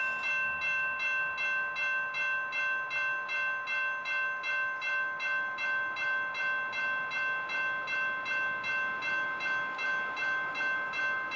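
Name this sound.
crossing bell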